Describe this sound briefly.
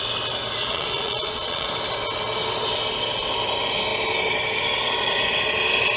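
Radio-controlled scale model trucks running: a steady motor-and-gear whir that grows louder as a truck drives closer.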